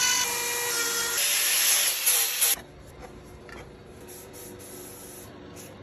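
Power tool grinding wood, a loud hiss with a whine that shifts in pitch, cutting off suddenly about three seconds in. Quieter rubbing on the wood follows.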